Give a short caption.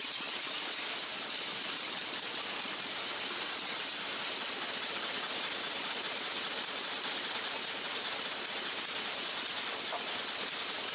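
A replica Spirit of St. Louis's radial aircraft engine catching on the fifteenth pull of the propeller.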